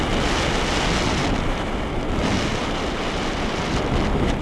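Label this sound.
wind noise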